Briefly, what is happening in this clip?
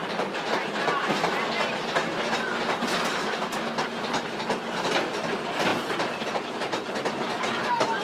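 Ride train running on its track, its wheels clattering steadily over the rails.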